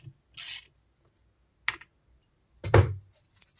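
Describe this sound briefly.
Old electric motor of an NS-SH drill press being taken apart with hand tools.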